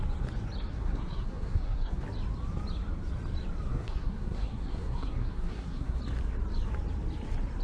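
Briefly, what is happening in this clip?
An emergency vehicle's wailing siren.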